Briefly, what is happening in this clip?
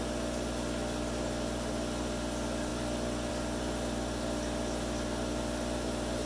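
Aquarium water pump and filtration running: a steady electric hum with an even hiss behind it.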